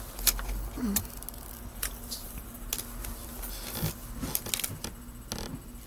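Scattered light clicks, taps and rustles of hands handling small paper or cardboard pieces on a cardboard stand, over a faint steady low hum.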